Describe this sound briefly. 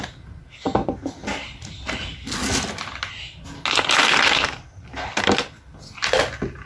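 Soaked mung beans poured into a thin plastic bottle.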